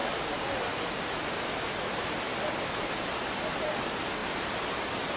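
A steady, even hiss of outdoor background noise, with no distinct event in it.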